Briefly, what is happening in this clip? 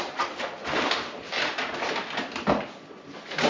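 Paper flour sack rustling and flour being scooped and scraped out for weighing, with scattered knocks and clatter.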